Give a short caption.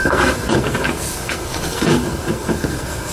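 Thin white metal mounting plate clicking and knocking against the wall and screw heads as it is fitted over them by hand: a few sharp metallic taps.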